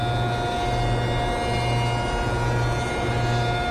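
Jointer running while its cutterhead planes the edge of a plywood board fed slowly through by hand: a steady motor hum under the noise of the knives cutting the wood.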